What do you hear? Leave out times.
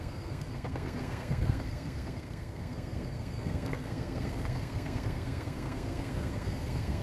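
Mountain bike riding fast downhill on loose gravel: a steady rush of wind over the camera microphone and tyres crunching, with the bike rattling over bumps.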